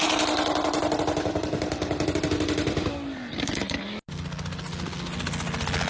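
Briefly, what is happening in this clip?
Car engines at speed, from two clips.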